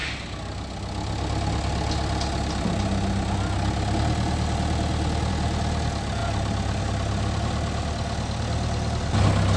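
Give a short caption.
JCB backhoe loader's diesel engine running under load as the machine moves a slung concrete pipe.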